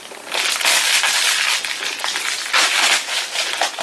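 Plastic Amazon mailer bag crinkling and rustling as it is pulled open by hand, with two louder rips, one about two and a half seconds in and one near the end.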